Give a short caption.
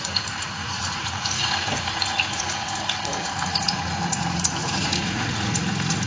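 Stuffed bitter gourds frying in a little hot oil in an aluminium kadhai: a quiet, steady sizzle and crackle.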